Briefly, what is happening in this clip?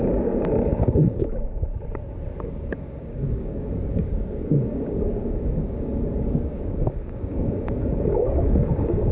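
Muffled underwater rumble and gurgling of sea water around a submerged action camera, with scattered small clicks and ticks. It starts with a sudden loud splash as the camera goes under.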